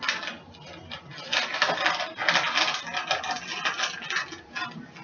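Kitchen handling noise: a dense run of crackles and light clicks that thickens about one and a half seconds in and thins out near the end.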